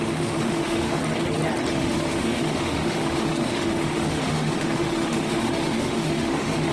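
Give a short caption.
Chicken wings simmering and sizzling in sauce in a wok: a steady crackling fizz, with a constant low hum underneath.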